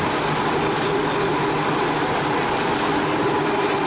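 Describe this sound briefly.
Inside a Turin Metro VAL 208 rubber-tyred driverless train car running at speed through a tunnel. The tyres and running gear make a steady, loud rumble, with a few held humming tones over it.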